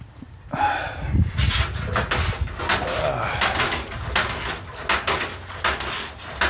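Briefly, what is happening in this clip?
Clinks and knocks of stainless brewing equipment being handled.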